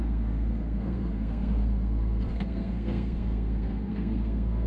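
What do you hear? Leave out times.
SANY SY35U mini excavator working: its diesel engine runs steadily under load, with a hydraulic whine that comes and goes as the boom and bucket move. A few sharp knocks from the bucket digging in.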